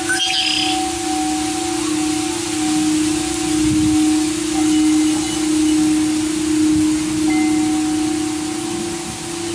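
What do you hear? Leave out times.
Singing bowls ringing.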